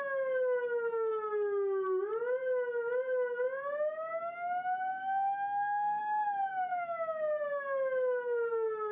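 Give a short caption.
GE 4EA12B10 police siren wailing.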